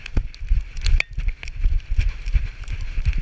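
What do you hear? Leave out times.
A Labrador retriever running with a harness-mounted GoPro on her back: her strides jolt the camera in quick rhythmic low thuds, over a steady hiss and scattered small clicks.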